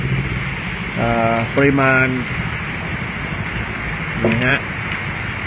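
Steady rain falling, an even hiss that holds without change.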